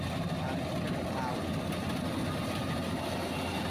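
Tracked rice combine harvester running steadily as it cuts standing rice, its engine and cutting and threshing machinery making a loud, continuous low sound.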